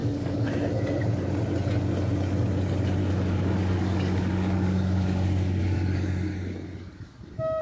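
Hunslet narrow-gauge diesel locomotive's engine running steadily as it propels its train past. Near the end it cuts away, and a locomotive horn gives one short, steady blast.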